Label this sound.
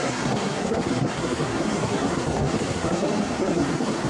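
wind noise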